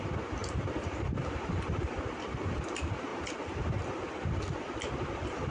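Two people eating chowmein with their hands from steel bowls: irregular soft low thumps and faint small clicks, the loudest thump about a second in, over a steady hiss.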